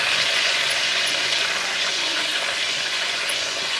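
Soaked rice and cumin sizzling in hot oil in a metal karahi just after the rice is poured in: a steady frying hiss from the wet grains meeting the oil, easing slightly toward the end.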